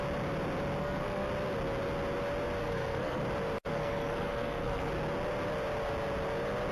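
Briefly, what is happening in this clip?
Eachine Wizard X220 racing quadcopter's brushless motors and propellers whining in flight, the pitch wavering up and down as the throttle changes.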